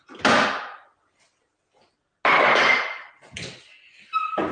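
A fridge door opening and shutting, with about four separate thuds and knocks a second or so apart.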